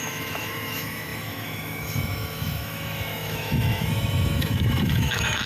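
Small electric motors of an RC excavator whining steadily as it dumps its load and swings round. About three and a half seconds in, the bucket starts scraping and crunching into dry soil, louder than the motor whine.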